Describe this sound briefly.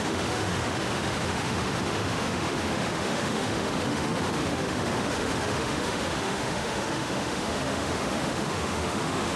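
Ocean surf breaking and washing up a sandy beach: a steady rush of noise that swells and ebbs in long waves.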